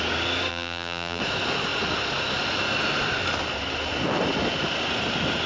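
A motorcycle running at a steady road speed, heard from the rider's helmet, with wind rushing over the microphone. A high whine rises a little in the first second, and a short louder rush of noise comes about four seconds in.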